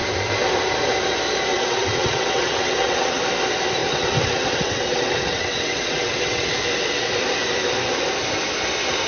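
Steady, unbroken rushing noise of machinery running in a workshop, even in level throughout.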